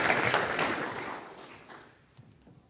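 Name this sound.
applause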